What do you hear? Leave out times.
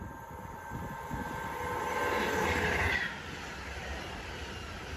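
SJ X2000 high-speed electric train passing through the station at speed.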